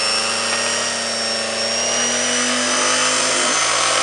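Mini bench pillar drill's electric motor running without load, its chuck spinning, with a high whine that creeps slightly up in pitch. It runs a bit jumpy and jittery, from not having been used in a while.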